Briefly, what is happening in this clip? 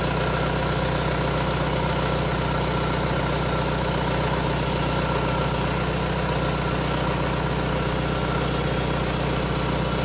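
Kia Sorento's 2.2 diesel engine idling steadily, an even low hum, with one faint click late on.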